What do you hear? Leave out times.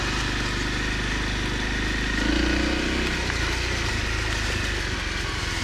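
Honda CRF250L's single-cylinder four-stroke engine running steadily as the bike is ridden along a dirt track.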